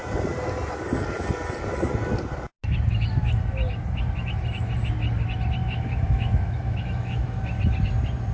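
A farm machine's diesel engine running steadily. After a sudden cut about two and a half seconds in, it gives way to a quieter low rumble with quick, evenly repeated high chirps, about four or five a second.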